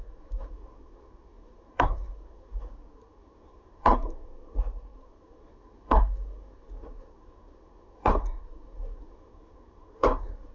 Sound effects > Objects / House appliances
CERMHndl-Blue Snowball Microphone, CU Bowl, Ceramic, Pick Up, Put Down Nicholas Judy TDC
A ceramic bowl picking up and putting down.